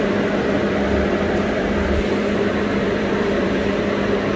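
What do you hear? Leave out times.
Steady low hum with an even hiss over it, unchanging throughout: room noise such as an appliance or fan running.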